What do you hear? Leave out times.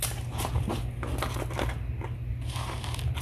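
A ferret scrabbling and playing on a tile floor: irregular clicks, scratches and rustles, with no regular rhythm.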